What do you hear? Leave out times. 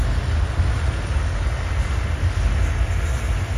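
Norfolk Southern double-stack intermodal freight train rolling past close by: a steady, deep rumble of the wagons' wheels on the rails.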